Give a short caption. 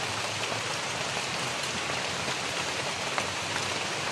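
Steady rain falling on dense tropical foliage, an even patter with a few sharper drip taps.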